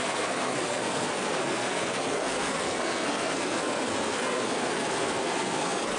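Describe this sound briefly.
A small waterfall spilling over rock into a plunge pool, a steady rush of falling and splashing water.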